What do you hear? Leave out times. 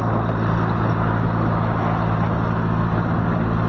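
Fendt 415 Vario tractor's diesel engine running steadily under load while pulling a four-furrow plough through the soil.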